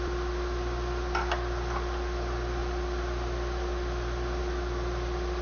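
Steady low hum with a held tone, throbbing slowly about once a second, and a faint click or two about a second in.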